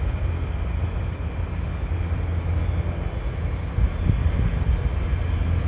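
A steady low rumble of outdoor background noise, with two faint, short high chirps.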